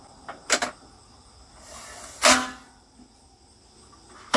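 Hard parts being handled and set in place: a light click and a knock about a second in, a short scrape followed by one loud, sharp clack with a brief ring about halfway, and a single sharp click near the end.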